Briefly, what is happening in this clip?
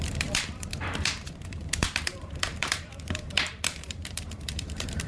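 Wood logs burning in a fireplace.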